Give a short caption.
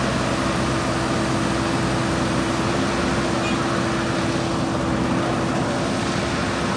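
JCB 3DX backhoe loader's diesel engine running steadily as the backhoe arm digs, with a steady humming tone over the engine noise.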